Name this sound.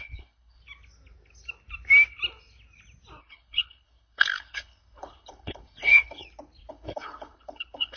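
francolin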